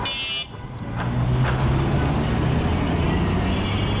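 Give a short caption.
Road traffic with vehicle horns honking.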